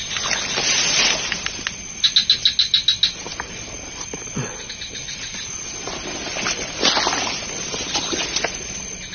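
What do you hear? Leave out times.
Night insect chorus: a steady high buzzing drone.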